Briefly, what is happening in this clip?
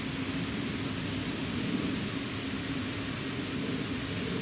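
Steady low rumble of background noise with no clear changes, like distant traffic or machinery.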